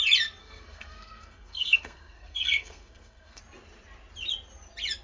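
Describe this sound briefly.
Caged budgerigars chirping.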